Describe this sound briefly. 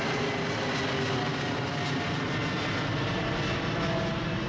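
Boeing 777-200ER's twin GE90 turbofans at climb power just after takeoff.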